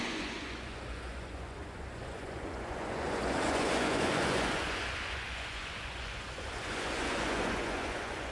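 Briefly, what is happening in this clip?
Small sea waves breaking gently and washing up over a shingle and sand shore, each wash swelling and fading away.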